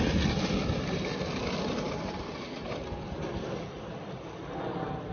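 Electric go-kart with a 48 V 2000 W motor and chain drive pulling away over rough asphalt: a steady rolling noise from its small wheels and drive, loudest as it sets off and easing as it moves away.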